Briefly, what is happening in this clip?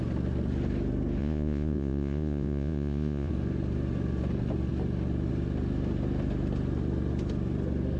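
Argo amphibious ATV's engine running steadily at an even pace under way, heard from the driver's seat.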